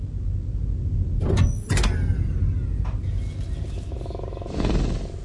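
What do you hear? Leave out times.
Sound-designed effects: a deep rumble that builds.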